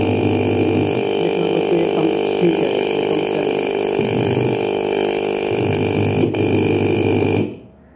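Coffee vending machine's vibratory solenoid pump running on mains power, giving a loud, steady buzz that starts abruptly and cuts off suddenly near the end.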